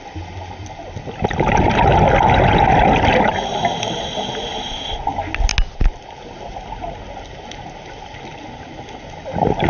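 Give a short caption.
Scuba diver breathing through a regulator underwater.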